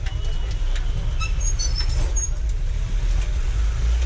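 Low, steady rumble of a pickup's engine and road noise heard from inside the cab while driving slowly, with a few faint high chirps about two seconds in.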